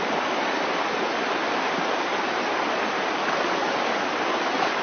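Shallow, rocky stream flowing over stones: a steady rush of water.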